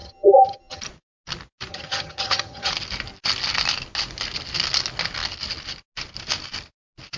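Hands rummaging through loose Lego pieces in a clear plastic container: plastic on plastic in uneven bursts. About half a second in, one very short pitched blip is the loudest sound.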